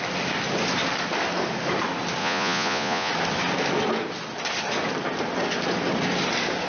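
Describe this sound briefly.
Concrete cracking and crunching as a CAT 352F long-front demolition excavator's jaws bite through a building's upper floors, with rubble clattering down. Underneath runs the steady hum of the excavator's Cat C13 diesel engine working under load.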